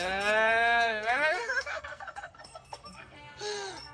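A man singing unaccompanied, holding one long drawn-out note that bends down and breaks off after about a second, followed by brief talk.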